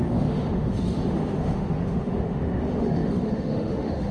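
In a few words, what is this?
bird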